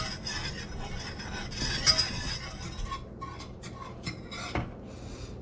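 Wire whisk stirring a thickening milk-and-cream sauce in a saucepan, its wires scraping and clinking against the pan. The strokes are brisk and continuous at first, then turn into separate, slower strokes about halfway through.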